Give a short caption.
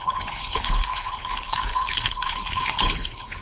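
Running water of a small creek trickling and gurgling steadily.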